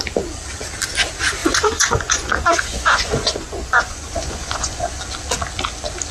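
Newborn whippet puppies suckling at their mother: faint quick wet smacks and clicks, busiest in the first half, with a few brief squeaks.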